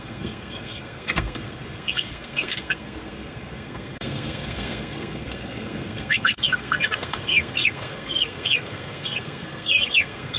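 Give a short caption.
Birds chirping in clusters of short, high, downward-sliding notes, with a few scattered knocks.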